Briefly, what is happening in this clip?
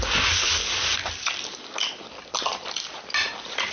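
Eating sounds: chewing and handling food.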